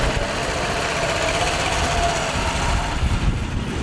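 Small single-cylinder petrol engine of a homemade kart running as it drives along, over a steady low rumble, with a faint engine tone rising slightly in pitch before fading about three seconds in.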